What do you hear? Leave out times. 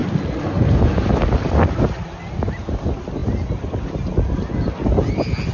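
Small speedboat under way on choppy water.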